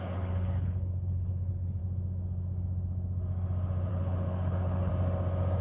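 Passenger tour boat's engine running with a steady low hum, heard on board as the boat moves out over the lake.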